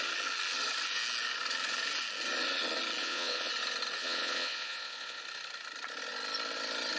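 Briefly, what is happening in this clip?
Dirt bike engine heard from the bike itself while riding off-road, revving up and dropping back again and again as the throttle opens and closes through the gears.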